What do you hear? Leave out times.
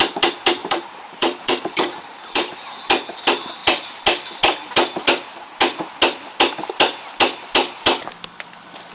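Hammer nailing the timber of a wooden swing frame.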